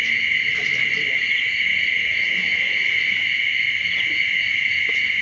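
Steady chorus of night insects such as crickets: a continuous high trill at two pitches that does not let up, with a fainter pulsing chirp above it.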